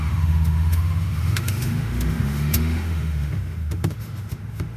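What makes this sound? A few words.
vehicle engine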